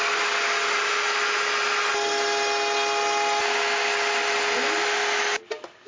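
CNC router spindle running and milling a wooden board: a loud steady hiss with a steady whine through it. It cuts off suddenly near the end, and a few light knocks follow.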